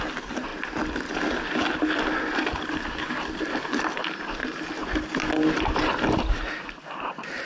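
Bicycle riding over a rough trail: steady tyre and rolling noise with scattered knocks and rattles, and a louder cluster of jolts about five and a half seconds in.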